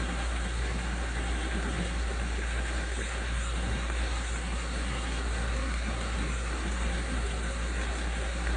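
Desktop FDM 3D printer running mid-print: a steady whir from its cooling fans over a low hum, with a few faint steady motor tones.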